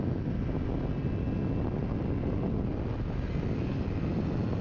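Motorcycle riding at speed: steady wind rush on the microphone over the engine and road noise.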